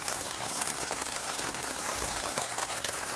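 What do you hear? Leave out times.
Steady rain falling onto open water, an even hiss of many drops striking the surface.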